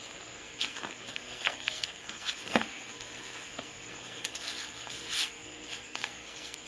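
Small clicks and taps from a plastic ruler and a picture book being handled on a table, with a brief rustle of a page being turned about five seconds in.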